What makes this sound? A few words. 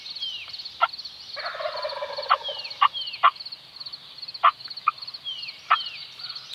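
turkey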